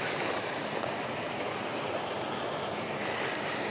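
Steady rushing and splashing of water churned by a pond aerator. A single sharp click about a second in.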